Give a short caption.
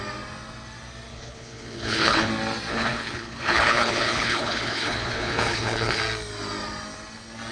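Small electric radio-controlled helicopter (T-Rex 450 clone) in flight: the high whine of its motor and spinning rotor blades, swelling louder several times with its pitch sliding up and down as it manoeuvres.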